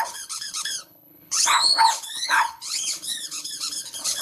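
A dog's rubber squeaky toy being chewed, squeaking in quick runs of short high squeaks, with a brief pause a little over a second in.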